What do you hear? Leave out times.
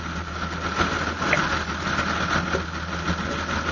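Boat engine running at low speed, a steady low hum with a thin, steady high whine over it.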